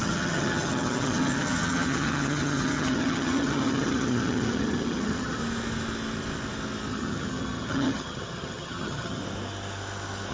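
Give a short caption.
Honda motorcycle engine running while riding at speed, with wind noise.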